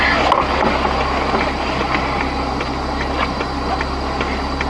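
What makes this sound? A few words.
turn signal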